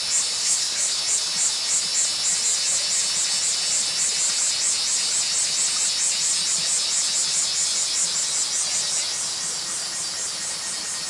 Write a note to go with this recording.
Cicadas called, Stream sound, Frogs called, Zoom H2n MS+XY